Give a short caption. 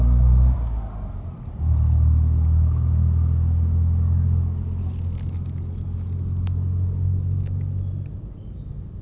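Engine hum of passing motor vehicles, swelling and fading in several long passes.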